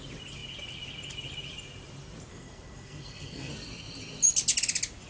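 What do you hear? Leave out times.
Backyard songbirds calling: repeated short chirps and longer buzzy trills.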